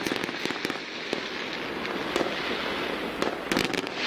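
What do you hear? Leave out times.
Fireworks display.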